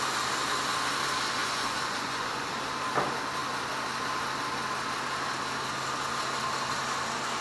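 Sawmill log band saw running with a steady high whine over a low motor hum; a short knock about two and a half seconds in.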